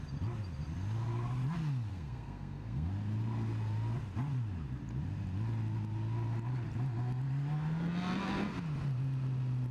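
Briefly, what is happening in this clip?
Motorcycle engine heard from the rider's seat, revved up and down in several short throttle blips while riding.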